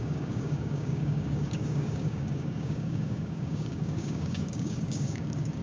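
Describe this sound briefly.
Car driving on a snow-covered road, heard from inside the cabin: a steady low rumble of engine and tyres, with a few light ticks scattered through it.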